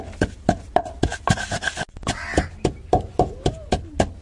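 Wooden pestle pounding dried coriander seeds in a mortar: quick, even knocks, about four a second. A little past two seconds in the pounding stops for under a second while a louder sound breaks in, then the knocks resume.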